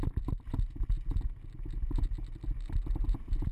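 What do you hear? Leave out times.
Mountain bike riding fast down a dry, rocky dirt trail: the tyres rumble over dirt and stones while the bike rattles with many small, irregular knocks.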